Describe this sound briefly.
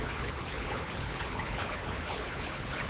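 Heavy rain pouring steadily. Under it, a Whelen 2904 outdoor warning siren wails faintly on its wail signal, its pitch slowly rising and falling over and over, sounding a tornado warning.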